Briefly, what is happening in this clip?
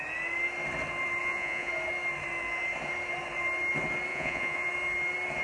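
Electric hand mixer beating butter and sugar in a glass bowl.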